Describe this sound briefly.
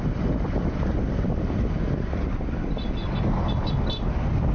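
Wind buffeting the phone's microphone over a steady low rumble of road and traffic noise, with the camera moving along a road bridge.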